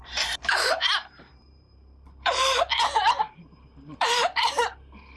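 A woman choking and crying out while being strangled: strained, wordless cries and gasps in three bursts.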